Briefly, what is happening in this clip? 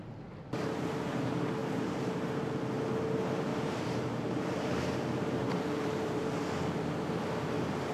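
Wind buffeting the microphone over choppy sea, with waves and bow spray splashing as a racing sailing yacht drives hard through the chop; several brief splashes stand out.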